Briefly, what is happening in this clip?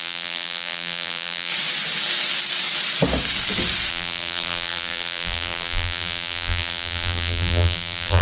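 Sliced onions sizzling steadily in a hot pan.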